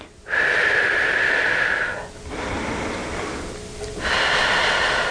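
A woman breathing slowly and audibly while holding a standing yoga pose: three long breaths of about one and a half to two seconds each, the first with a slight whistle.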